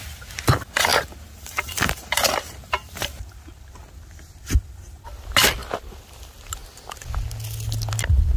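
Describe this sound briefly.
Stones knocking and crunching as rocky ground is dug and flat stones are stacked into a dry-stone wall: scattered sharp knocks and clinks.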